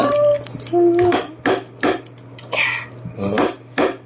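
Balut egg being tapped on a hard tabletop to crack its shell: a string of about seven sharp, separate taps.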